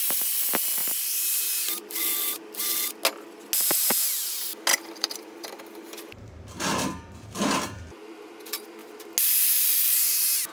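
Angle grinder with a cut-off disc cutting metal pipe and steel flat bar in several separate cuts, each a loud harsh hiss of the disc in the metal that stops abruptly. Between the cuts there are lower, duller handling noises.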